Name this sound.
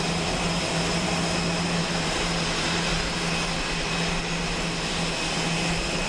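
jet engine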